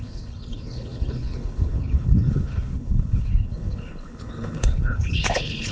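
Small birds chirping over a low, uneven rumble, with a few sharp clicks near the end.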